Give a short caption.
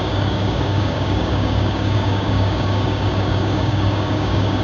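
Steady machine hum with an even hiss over it, like a fan running, unchanging throughout.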